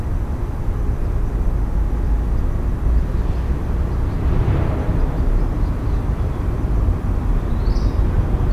Inclinado Park, Topógrafos, Panorama, León, Gto., Mexico - Parque inclinado a las seis treinta y nueve de la mañana.
Some birds and urban noises at six thirty-nine in the morning at Inclinado Park.
I made this recording on April 13th, 2019, at 6:39 a.m.
I used a Tascam DR-05X with its built-in microphones and a Tascam WS-11 windshield.
Original Recording:
Type: Stereo
Algunas aves y ruidos urbanos a las seis y treinta y nueve de la mañana en el Parque Inclinado.
Esta grabación la hice el 13 de abril 2019 a las 6:39 horas.
Guanajuato, México, 13 April 2019, 06:39